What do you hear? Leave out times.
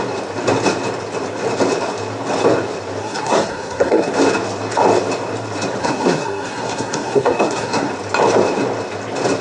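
LG front-loading washing machine drum tumbling a load of wet clothes during the wash's heating phase. The motor gives a steady hum with a thin high whine, and the clothes and water slosh and thud irregularly as they drop.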